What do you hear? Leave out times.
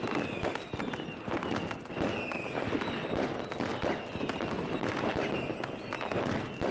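Fireworks going off: a rapid, irregular string of bangs and crackles, with short whistles falling in pitch.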